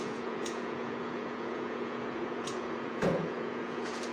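Induction cooktop running with a steady hum and fan noise under a pan of melted paraffin wax. A few light clicks and one louder knock about three seconds in come from the stirring tool tapping the steel saucepan.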